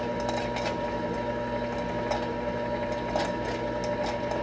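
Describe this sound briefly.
Nostalgia Coca-Cola kettle popcorn maker running: the stirring-arm motor hums steadily while the oil heats in the kettle.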